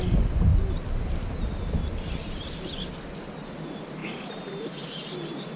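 Wild birds calling with several short chirps, mostly in the middle and later part. A low rumble runs through the first second or two.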